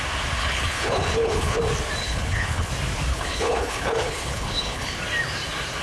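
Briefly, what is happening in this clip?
Former DB class 624 (VT624) diesel railcar pulling away, its running sound fading as it goes.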